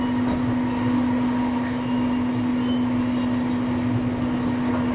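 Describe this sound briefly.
Siemens Charger diesel locomotive's Cummins QSK95 engine running steadily while the locomotive stands still: an even mechanical drone with a strong constant hum that holds the same pitch throughout.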